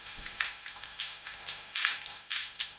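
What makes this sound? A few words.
kitten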